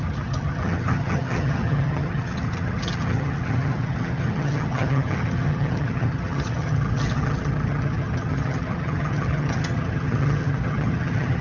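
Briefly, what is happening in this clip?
Otokar M-2000 minibus's air-cooled Deutz F4L912 four-cylinder diesel engine heard from inside the cabin while driving, its note rising and falling in pitch with the revs.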